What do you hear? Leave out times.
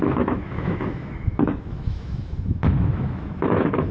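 Aerial firework shells bursting.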